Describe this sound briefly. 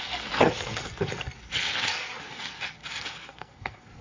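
Cardboard box and packaging being handled and opened: irregular rustling and scraping with small knocks.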